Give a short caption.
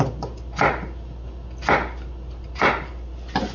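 A knife dicing a peeled root vegetable on a plastic cutting board.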